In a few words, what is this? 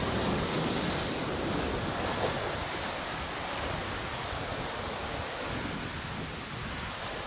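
ocean waves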